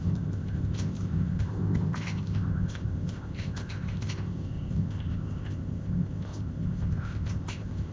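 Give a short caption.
A steady low room hum with scattered light clicks and knocks at irregular times, from an aluminium walker and a wheeled IV pole being moved along in short steps.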